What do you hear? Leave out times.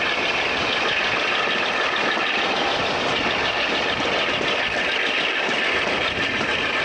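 Maybach-engined diesel-hydraulic locomotive working under load at the head of a passenger train, heard from an open window of the coach just behind, mixed with the wheels running on the rails.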